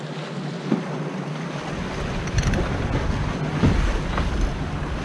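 Wind and water rushing past a Corsair F-27 trimaran under sail, with wind buffeting the microphone, heavier from about one and a half seconds in. A single thump about three and a half seconds in.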